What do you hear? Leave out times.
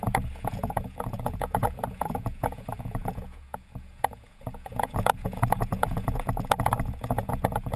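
BMW boxer-twin adventure motorcycle riding slowly over loose rocks: the engine runs at low revs under a constant irregular clatter of knocks and rattles from the tyres, suspension and bike hitting stones.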